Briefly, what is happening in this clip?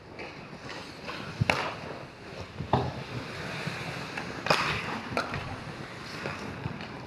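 Ice hockey play: skate blades scraping the ice.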